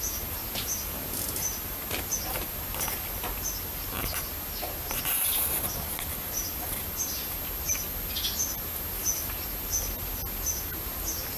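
A small bird chirping over and over, one short high note about twice a second, above a low steady rumble. About five seconds in there is a brief rush of noise, followed by a single sharp click.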